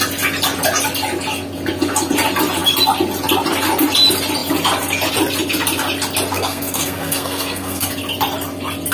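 Milk pouring from a carton into a stainless steel saucepan.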